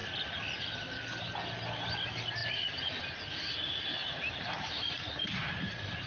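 Rural outdoor background with faint, scattered bird chirps over a low steady hum, and one sharp knock about five and a half seconds in.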